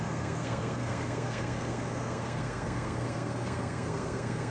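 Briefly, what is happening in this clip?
Steady low mechanical hum with an even hiss, typical of a building's ventilation or air-conditioning.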